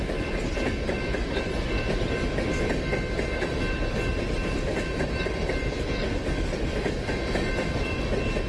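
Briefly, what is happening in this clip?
A BNSF freight train's cars rolling past a grade crossing: a steady loud rumble and rattle with wheels clacking over the rails, under a continuous high ringing from the crossing signal.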